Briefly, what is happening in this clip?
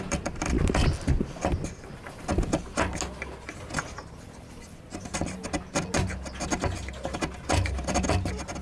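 Wood chisel paring out a dovetail socket in hardwood by hand: irregular scraping and crackling as wood fibres split away in chips.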